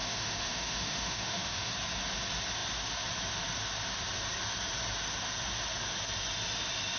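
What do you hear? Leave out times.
8 kW fiber laser cutting through 25 mm aluminium plate: a loud, steady hiss of the assist gas jetting through the cut.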